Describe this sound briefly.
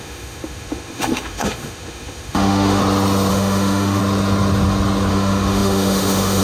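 A few sharp clicks and knocks from a PowerSmart 40V battery-powered push mower being handled.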